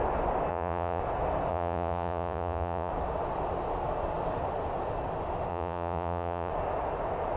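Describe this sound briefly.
A SEPTA Broad Street Line subway car, a Kawasaki B-IV, running at speed, heard from inside the car.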